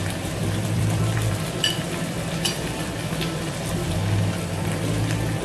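Chicken biriyani masala sizzling in the pot over a steady low hum. A spoon clicks against the pot twice, about one and a half seconds in and again just under a second later.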